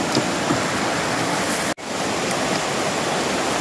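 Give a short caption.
Shallow rocky river rushing steadily over stones and small rapids.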